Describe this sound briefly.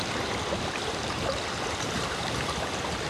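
Wind buffeting the microphone over choppy river water, a steady rushing noise with some lapping.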